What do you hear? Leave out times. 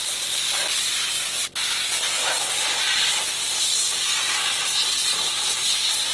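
Sandblaster gun blasting coal slag grit with compressed air against the rusty bare-steel underside of a truck hood: a steady, dense hiss.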